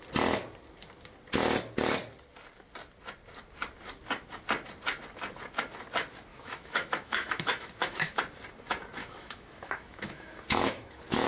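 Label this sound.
air hammer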